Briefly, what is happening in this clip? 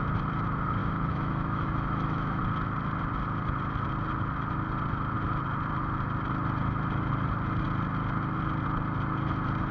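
Cruiser motorcycle engine running steadily at road speed, heard from the rider's seat.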